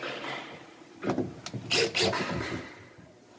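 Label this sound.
cordless drill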